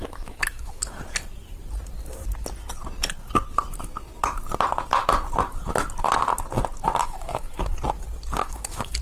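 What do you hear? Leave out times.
Close-miked crunching and chewing of a crumbly white food, many small crisp crunches throughout.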